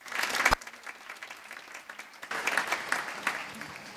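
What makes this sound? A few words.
applause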